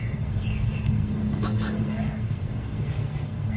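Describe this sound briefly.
Birds chirping now and then over steady low background noise.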